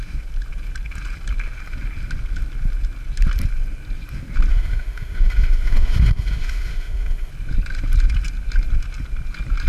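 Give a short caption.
Downhill mountain bike ridden fast over a rough dirt and leaf-covered trail: wind buffeting the microphone and a steady rumble from the bike over the ground, with sharp knocks and clatters from the bike over bumps a few times.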